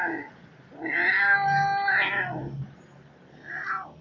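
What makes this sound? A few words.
cat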